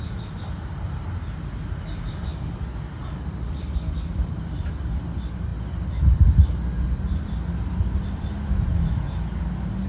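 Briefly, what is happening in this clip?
Evening insect chorus: crickets trilling steadily and high, with fainter pulsing chirps below them.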